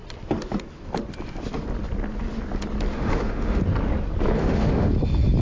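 Mountain bike rolling off down a dirt trail: scattered sharp clicks and clatter at first, then tyre rumble and wind on the microphone building steadily as it picks up speed.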